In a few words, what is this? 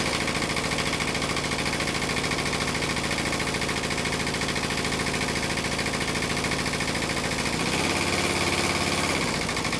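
diesel engine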